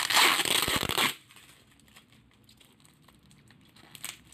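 Blue plastic bag wrapped in clear tape crinkling loudly as it is handled and squeezed for about a second and a half, then a few faint crinkles and taps.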